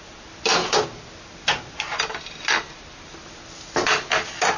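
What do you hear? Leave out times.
Kitchen knife and utensils knocking and clinking on a plastic cutting board: about eight separate knocks with pauses between them.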